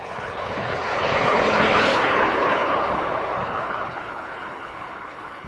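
Airbus A350 airliner's Rolls-Royce Trent XWB jet engines running as it rolls along the runway, with a steady whine over the engine noise. The sound swells to a peak about two seconds in, then fades as the jet passes by.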